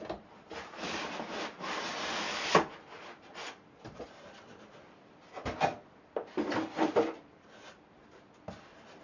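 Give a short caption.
Unpacking sounds: polystyrene foam packing, cardboard and plastic wrap rustling, scraping and knocking as a boxed scroll saw is handled and lifted out. They come in irregular bursts.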